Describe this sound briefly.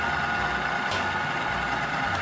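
Amway food processor motor running steadily with its dough blade, kneading bread dough while water is added and the dough starts to come together. The hum throbs unevenly at the low end.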